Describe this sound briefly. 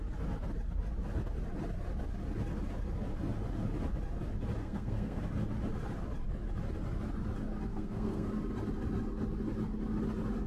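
Bus on a highway: the engine runs under continuous road and tyre rumble.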